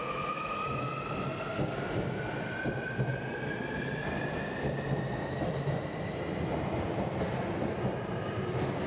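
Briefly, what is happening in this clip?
Sotetsu 20000 series electric train accelerating.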